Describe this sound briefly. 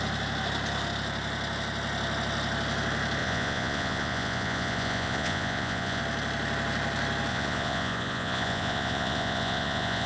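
An Agromehanika AGT 835 TS tractor's diesel engine runs steadily while powering a Krpan 3.5 E forestry winch.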